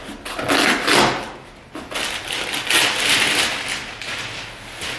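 Cardboard box being handled and opened: a couple of loud scrapes about a second in, then a longer crinkling rustle of tissue paper wrapping.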